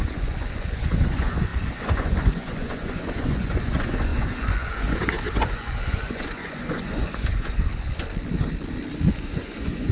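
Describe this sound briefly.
Mountain bike ridden fast down a dirt trail: tyres rumbling and the bike rattling over roots and bumps, with wind buffeting the microphone.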